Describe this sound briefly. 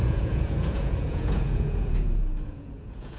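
Volvo B7TL double-decker bus's six-cylinder diesel heard from the upper deck, droning steadily as the bus drives.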